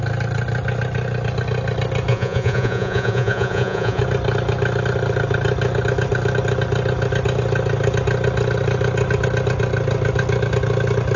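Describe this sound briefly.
2007 Yamaha 9.9 hp four-stroke tiller outboard running steadily on a test stand, fed by a flush hose.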